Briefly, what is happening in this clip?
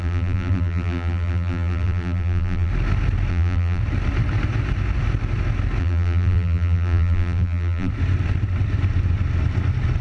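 Briggs & Stratton Animal single-cylinder four-stroke kart engine running hard at racing speed, heard onboard.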